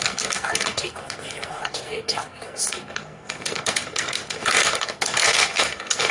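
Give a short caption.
Close handling noises: rapid clicks and crinkles of a plastic package being handled, mixed with soft whispered speech.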